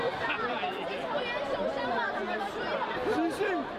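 Crowd chatter: many people talking at once, their voices overlapping.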